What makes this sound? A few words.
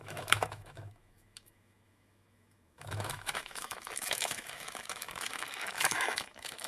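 plastic packaging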